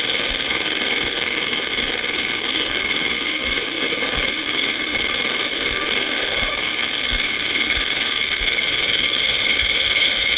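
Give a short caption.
Benchtop mini mill running.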